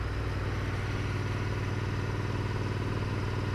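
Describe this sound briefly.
Royal Enfield Interceptor 650 parallel-twin engine with an AEW aftermarket exhaust, under way on the road.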